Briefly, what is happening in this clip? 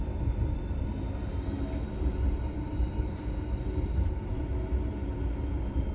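Type R tram running, heard from inside the car.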